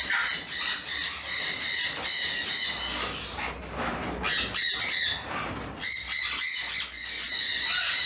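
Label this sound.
parrot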